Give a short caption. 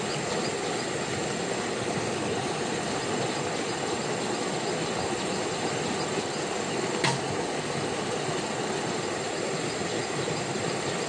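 Steady rush of flowing river water.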